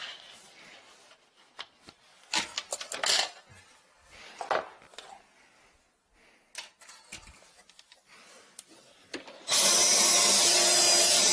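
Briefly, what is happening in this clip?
Flex-shaft drain-cleaning machine running: a drill-driven flexible cable spins in the kitchen sink drain line to clear a clog.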